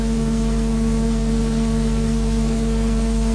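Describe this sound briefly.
Steady electrical hum made of several constant tones over a faint hiss, with no change at any point: noise on the soundtrack of a film transfer rather than any street sound.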